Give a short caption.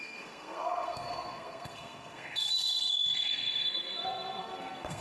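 Indoor court game in a large hall: sneakers squeaking and a ball thudding on the floor, with voices around.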